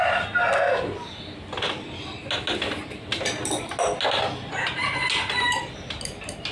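A rooster crows, the loudest sound, with its call dying away about a second in. It is followed by a string of sharp clicks and taps from hand work on the air conditioner's refrigerant pipe fitting.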